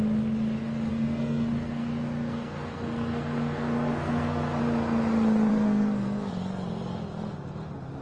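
Pickup truck engine running at full throttle under load while pulling a weight sled, holding a steady high pitch, then sagging and fading as the pull winds down, and cutting off at the very end.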